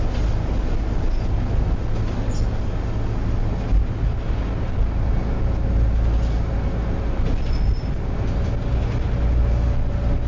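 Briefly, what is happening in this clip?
Solaris Urbino 12 IV city bus driving, its engine and drivetrain running with a steady low hum and faint tones that slowly shift in pitch.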